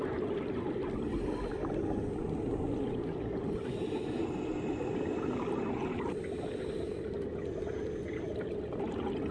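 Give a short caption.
Muffled underwater ambience of a swimming pool heard through an underwater microphone: a steady, dense low rush of water.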